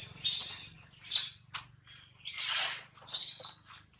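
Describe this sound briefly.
Newborn macaque crying for its mother in shrill, bird-like squeals: a run of short calls in two bursts.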